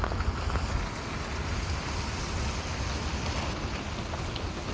Soundscapes > Urban
A bus passing the recorder in a roundabout. The sound of the bus engine and sound of rain can be heard in the recording. Recorded on a Samsung Galaxy A54 5G. The recording was made during a windy and rainy afternoon in Tampere.